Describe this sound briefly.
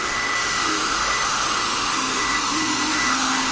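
Handheld hair dryer running steadily, an even rushing blow with a thin high whine through it.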